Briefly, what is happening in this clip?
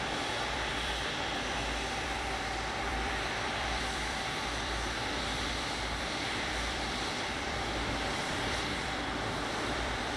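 Jet engines of a Boeing 777-300 running at low taxi power as the airliner rolls along the taxiway: a steady whine over an even rush of engine noise.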